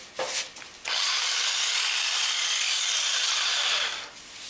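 A few handling clicks, then an electric saber saw switched on and run for about three seconds, ending in a falling whine as it winds down.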